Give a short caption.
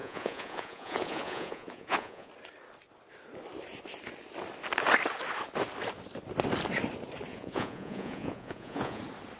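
Footsteps crunching through snow and brush.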